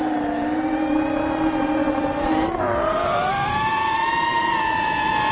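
Electric motors and propellers of a racing quadcopter whining in several pitches at once, the pitches sliding down and back up as the throttle changes, with a dip about three seconds in.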